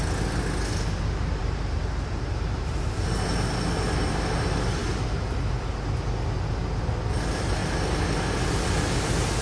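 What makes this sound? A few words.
jackhammer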